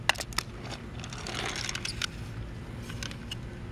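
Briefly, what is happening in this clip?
Handling noise.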